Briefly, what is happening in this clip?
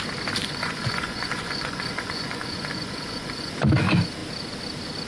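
Night ambience of crickets chirping.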